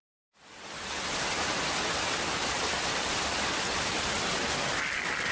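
Heavy rain falling steadily, fading in from silence about half a second in.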